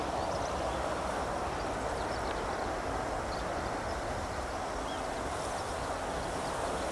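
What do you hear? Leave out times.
Steady rumble of an Airbus A330 airliner's jet engines on approach and landing, heard from a distance.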